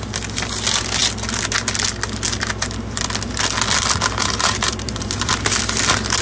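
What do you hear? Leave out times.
Paper and plastic packaging being handled and shuffled: continuous crinkling and rustling with many small clicks and taps.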